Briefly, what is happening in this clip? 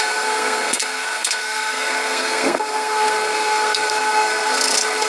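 A small electric motor running at a steady pitch, with scattered sharp clicks.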